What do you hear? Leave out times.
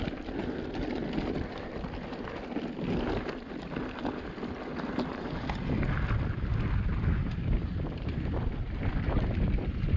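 Wind buffeting the microphone of a bike-mounted camera at speed, over the hiss and crunch of mountain bike tyres on loose scree.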